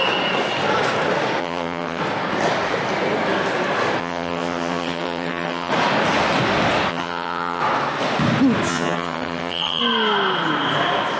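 Indoor futsal game din in a reverberant sports hall: indistinct voices of children and onlookers, with scattered thuds of the ball being kicked and bouncing on the court. Two short high steady tones cut through, one near the start and a longer one about nine and a half seconds in.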